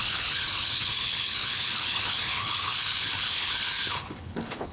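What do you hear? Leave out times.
Mini RC drift car running in stretches on a concrete floor: the whir of its small brushed motor and drivetrain, with the hard tyres scrubbing and sliding on the concrete.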